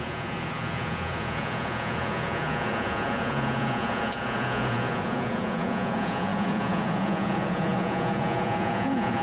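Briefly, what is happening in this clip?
A pickup truck engine idling steadily, growing steadily louder as it comes closer.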